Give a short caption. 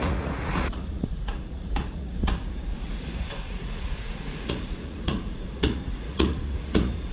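Cyclone-force wind and rain battering a house, a steady loud rush, with frequent knocks and bangs.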